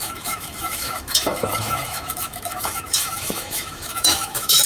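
Light kitchen clatter: a knife cutting zander fillet into pieces on a wooden cutting board, and a spoon stirring in a small pot. A few sharper clicks come near the end.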